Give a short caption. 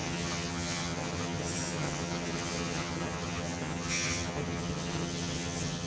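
Freight train's autorack cars rolling past: a steady rumble of steel wheels on rail.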